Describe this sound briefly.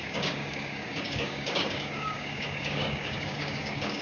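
Tilt-deck truck running steadily as it backs its tilted bed against a steel shipping container.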